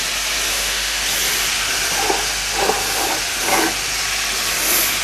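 Chicken thighs and drumsticks browning skin side down in hot olive oil: a steady sizzle, with a few soft pops in the middle.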